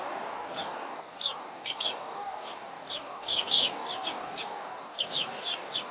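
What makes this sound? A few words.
songbird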